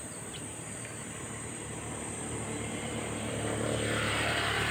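A motor vehicle approaching, its engine hum and tyre hiss growing steadily louder to a peak near the end.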